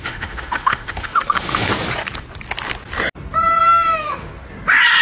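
Two cats in a standoff: one drawn-out, slightly wavering yowl lasting about a second, then a loud harsh hissing cry near the end. Faint scattered clicks come before them.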